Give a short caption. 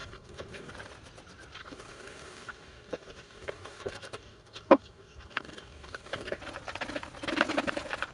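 Small paint roller on a long handle rolling paint, a faint sticky crackle with scattered clicks.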